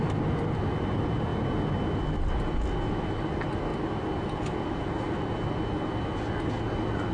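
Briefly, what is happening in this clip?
Steady hum and hiss on a Boeing 747-400 flight deck with the engines running at idle after start, carrying a thin steady high whine. A few faint clicks, like switches being set, come and go.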